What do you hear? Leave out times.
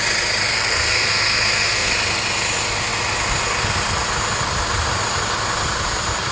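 Outdoor background noise: a steady low rumble with a hiss.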